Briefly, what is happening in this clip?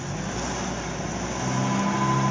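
Motorhome engine running as it pulls away towing the car.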